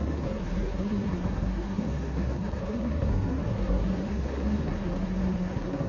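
Ultralight helicopter running steadily, a constant engine hum with a held tone over an uneven low rumble.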